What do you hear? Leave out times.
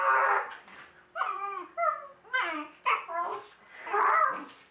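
A dog whining and howling: a short whine, a warbling yowl, a string of short rising and falling cries.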